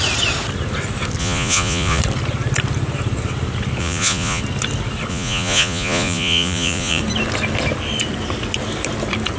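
Hands handling grilled rat meat: scattered sharp crackles and clicks, about eight spread irregularly, over a steady background hiss.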